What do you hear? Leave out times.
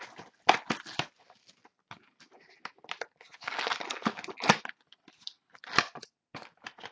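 A sealed box of 2012 SP Authentic football cards being opened: its wrapper crinkled and torn off and the cardboard lid pulled open, in irregular crackles and rips.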